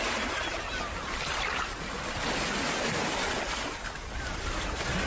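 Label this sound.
ocean waves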